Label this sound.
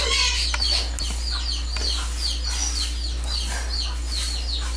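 bird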